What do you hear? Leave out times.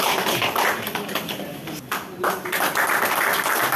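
A small group of people clapping by hand.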